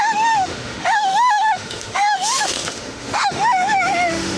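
Pig-hunting dogs giving short, wavering yelping barks, about six in quick succession, while running after pigs.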